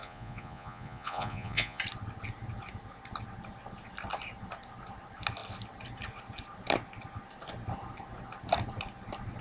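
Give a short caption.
A cat eating dry kibble fast from a metal bowl: faint, irregular crunching clicks as it chews.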